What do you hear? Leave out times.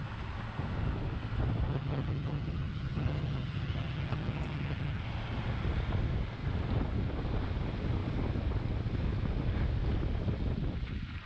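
Pickup truck driving on a wet, muddy gravel road, heard from a camera mounted outside the truck: wind rushing over the microphone on top of tire and road noise, with a low engine hum underneath.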